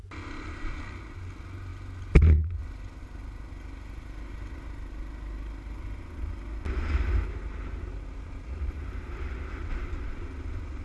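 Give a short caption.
Dual-sport motorcycle riding along a dirt trail and gravel road, its engine running under heavy wind buffeting on the camera's microphone.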